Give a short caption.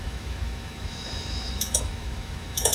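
Computer mouse button clicking.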